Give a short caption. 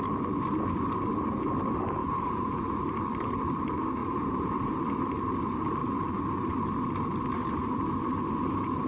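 Steady rush of wind on the camera microphone mixed with tyre noise from a road bicycle rolling on asphalt.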